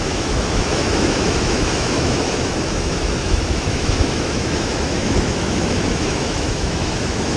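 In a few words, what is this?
surf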